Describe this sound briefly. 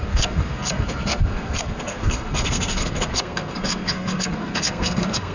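Billhook blade knocking and shaving against a thin bamboo stick on a wooden chopping block.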